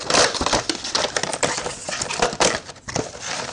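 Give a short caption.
Sealed trading-card packs and their cardboard box being handled: irregular rustling and crinkling of pack wrappers with scrapes and light knocks as the packs are pulled out and set down on the table.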